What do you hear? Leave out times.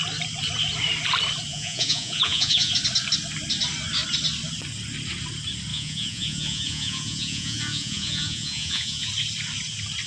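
Bare feet splashing and sloshing through shallow water and wet grass.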